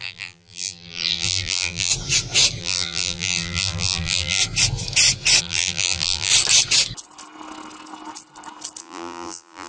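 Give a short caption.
Aerosol can of silver spray paint shaken hard.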